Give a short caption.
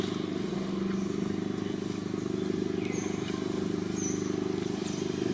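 Steady low mechanical hum, like an engine running.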